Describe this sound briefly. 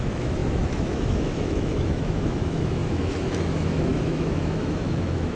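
Wind rumbling steadily on the microphone of a moving bicycle.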